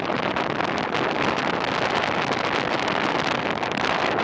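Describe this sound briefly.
Loud, steady wind rushing and crackling across the microphone on the deck of a ferry under way, with the ship's running noise underneath.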